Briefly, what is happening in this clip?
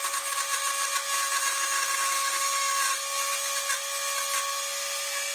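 Dremel rotary tool running at high speed, a steady high whine.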